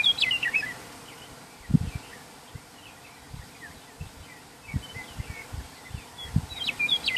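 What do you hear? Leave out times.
Small birds chirping.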